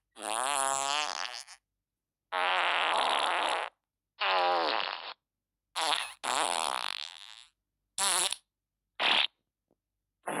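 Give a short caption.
A series of about a dozen farts separated by short silences. The first three are long and alike.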